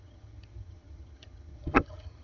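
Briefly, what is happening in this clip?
Scattered knocks and thumps.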